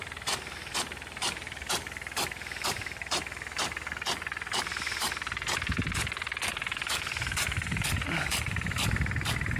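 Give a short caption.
Big-gun sprinkler on an Irtec hose-reel irrigator.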